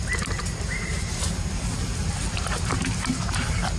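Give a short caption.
Young monkeys huddled and tussling on dry ground.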